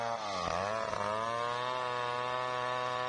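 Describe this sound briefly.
Two-stroke Stihl chainsaw running at full throttle while ripping a dry waru log lengthwise with a blunt chain.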